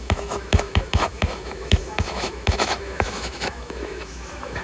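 Stylus tip tapping and clicking on a tablet's glass screen as a word is handwritten: about ten sharp, irregular taps, stopping about three seconds in.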